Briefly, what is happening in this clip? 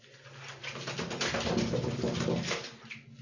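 Wet golden retriever shaking water off its coat.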